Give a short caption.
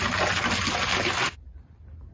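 Thin fountain jet splashing into a stone basin, a steady patter of falling water over a low steady hum.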